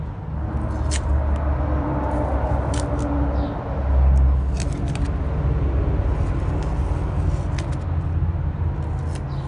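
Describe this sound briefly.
Metal parts of a restored hand punch being handled and turned, with scattered sharp metallic clicks and light scraping over a steady low rumble.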